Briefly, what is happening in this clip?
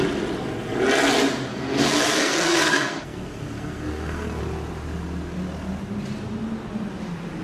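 Ford Mustang GT's V8 revved in three loud bursts as it pulls away.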